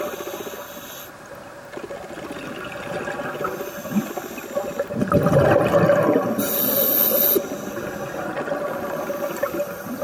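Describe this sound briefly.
Scuba breathing heard underwater through a regulator.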